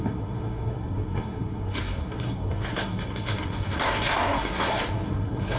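Foil wrapper of a trading-card pack being torn open, crinkling and crackling in a cluster of sharp rustles that peaks about three and a half seconds in. Lighter ticks of cards being handled come before it.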